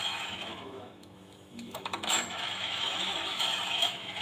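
Small plastic toy-set pieces being handled and fitted, with a rustling clatter and a few sharp clicks, the loudest about two seconds in.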